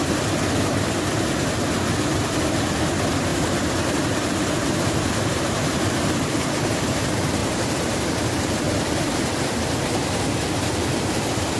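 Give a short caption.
Steady roar of a waterfall: the Allt Smoo burn crashing over rocks on its way down into Smoo Cave, an even rushing with no breaks.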